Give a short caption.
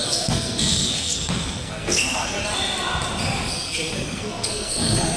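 A basketball bouncing on a hardwood court during play, with repeated knocks and players' voices, echoing in a large hall.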